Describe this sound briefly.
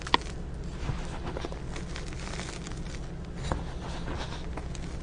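Hands crushing reformed gym chalk blocks in a tub of loose chalk powder: steady crumbly crunching and crackling, with sharp snaps as pieces break.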